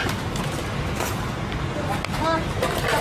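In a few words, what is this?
cat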